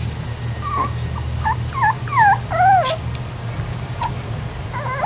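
Basenji puppies about three and a half weeks old whimpering: a run of short whines that rise and fall in pitch, starting about half a second in, then a few more near the end.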